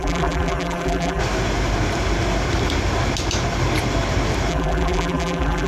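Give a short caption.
Steady background rumble and hum.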